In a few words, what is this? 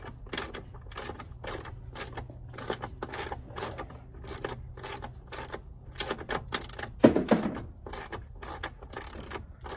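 ratchet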